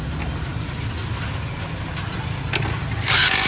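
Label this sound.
impact wrench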